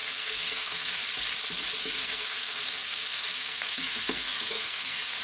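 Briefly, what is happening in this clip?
Diced onions, potato cubes and garlic-ginger paste sizzling steadily in hot oil in a nonstick skillet on a fairly vibrant heat, while a wooden spoon stirs them around the pan.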